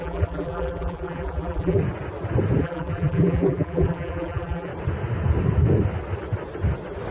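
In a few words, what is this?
wind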